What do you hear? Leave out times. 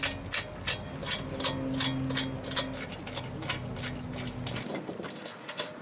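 Lug bolts being unscrewed from an alloy wheel by hand and with the stock lug wrench: many small metallic clicks and rattles throughout.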